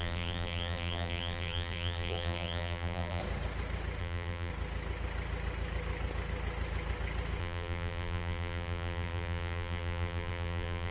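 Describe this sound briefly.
Heavy earth-moving machine's diesel engine running steadily with a low rumble.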